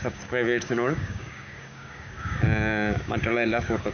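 A man talking in short phrases with pauses between them, and one longer, steadier call about two and a half seconds in.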